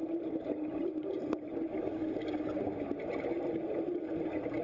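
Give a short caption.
Underwater wet-welding arc burning steadily, heard from under the water: a continuous wavering drone with faint scattered crackles.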